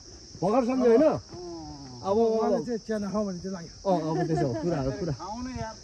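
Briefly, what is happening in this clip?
A steady, high-pitched insect chorus drones continuously, with bursts of several people talking and calling over it.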